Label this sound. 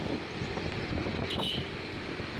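vehicle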